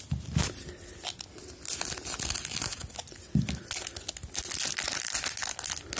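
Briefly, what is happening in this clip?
Foil wrapper of an Upper Deck MVP hockey card pack crackling and tearing as the pack is ripped open, in several bursts of crinkling.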